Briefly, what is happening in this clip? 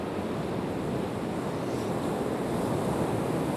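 Ocean surf washing onto a beach: a steady rushing wash that swells and eases slightly, with a few faint brief high sounds.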